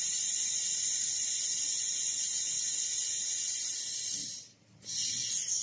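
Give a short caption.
Handheld fiber laser welder welding aluminium.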